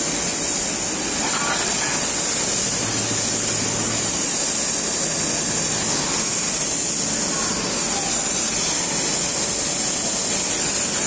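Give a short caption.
Gas cutting torch hissing steadily as it cuts through the steel of a shipping container, over the steady noise of the smelter yard.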